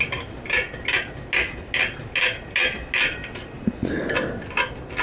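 Steel scriber scratching the hole positions through a manifold's holes onto the blacked copper boiler, marking them out for drilling. Short, light scratches repeat about two to three times a second.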